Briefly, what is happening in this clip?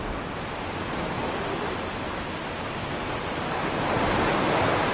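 Sea surf washing on a shore.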